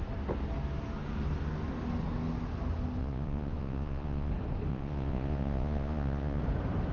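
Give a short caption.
Road traffic at a city intersection.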